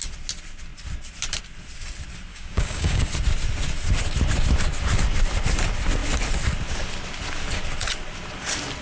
Sound effects > Human sounds and actions
Wiping down a pair of glasses with a cloth, some clacking of the earpieces mixed in.